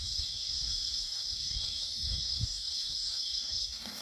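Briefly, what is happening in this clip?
Night insects chirring steadily in a continuous high band, with water running and splashing into a plastic basin.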